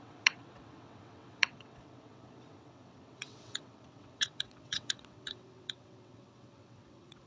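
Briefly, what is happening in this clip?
Computer mouse clicks as anchor points are placed along a traced path.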